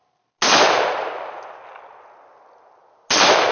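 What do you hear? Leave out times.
Three rifle shots.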